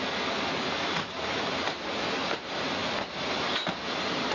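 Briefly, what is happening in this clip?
Steady, loud, even roar of running machinery on an airfield ramp, with a few brief dips in level.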